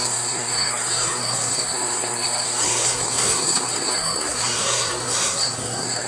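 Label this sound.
insects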